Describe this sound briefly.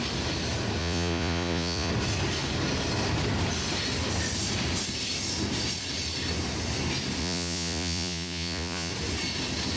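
Coal train of steel hopper cars rolling past at speed: a steady rumble of wheels on rail with a high-pitched wheel squeal over it.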